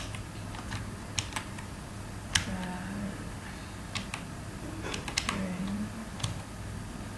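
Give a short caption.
Computer keyboard keys tapped slowly and unevenly, a few keystrokes at a time, over a low steady hum.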